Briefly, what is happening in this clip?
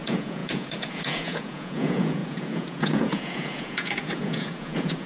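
Light scattered clicks and rustling as small plastic trim parts and clips are handled and fitted under a car's hood.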